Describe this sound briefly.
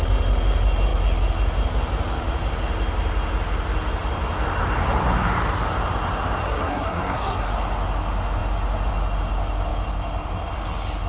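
A train rolling past: a steady, loud low rumble of railroad cars on the track.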